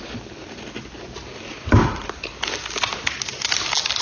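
A single thump about two seconds in, then a foil snack packet crinkling and rustling in the hands in many short crackles.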